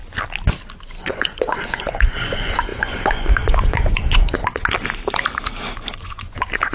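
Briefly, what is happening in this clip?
Close-miked chewing and wet mouth sounds of eating a chocolate caramel and peanut ice cream bar.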